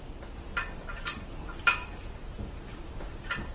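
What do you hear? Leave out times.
A handful of light, scattered clicks as a nut and washer are threaded by hand onto a toilet's floor bolt at the base of the porcelain bowl.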